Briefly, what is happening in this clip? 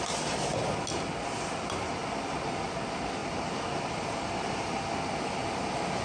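Metal ladle stirring, scraping and clinking against an aluminium wok as beef tongue in sauce sizzles and bubbles over a gas flame. Sharp clinks of the ladle on the pan come irregularly throughout.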